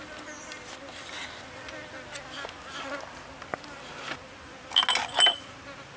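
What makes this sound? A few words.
knife chopping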